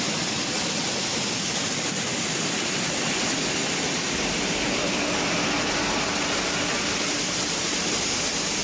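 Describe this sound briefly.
Fruit bubble-washing line running: aerated water churning steadily in the wash tank, together with the line's conveyor machinery.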